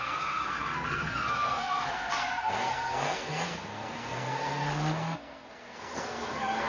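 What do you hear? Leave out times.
Car-chase sound: engines revving hard and climbing through the gears, tyres squealing and skidding, with several sudden loud rushes of noise as cars pass close.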